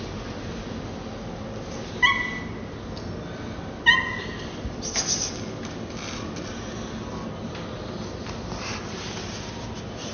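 Dry cat kibble rattling as a handful is tipped out onto a tiled floor. Two sharp, briefly ringing clinks come first, about two seconds apart, and the loudest rattle comes about five seconds in, followed by scattered small ticks.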